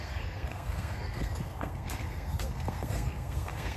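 A horse stepping on the soft forest floor and rubbing against low cedar branches to scratch itself, with a soft rustle of foliage and a few scattered sharp clicks.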